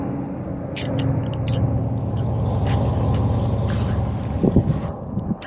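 Water sloshing and dripping against a kayak, with a few small knocks and one louder thump about four and a half seconds in.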